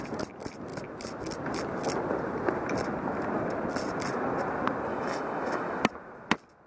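Rubbing and scraping of a body-worn camera against the player's gear as he moves at a run, with scattered sharp clicks of airsoft guns firing in the arena. Two louder snaps come about six seconds in, then the rustling drops away.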